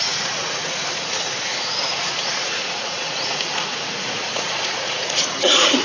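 Outdoor forest ambience: a steady hiss with faint, short high chirps scattered through it, then a sudden loud sharp noise near the end.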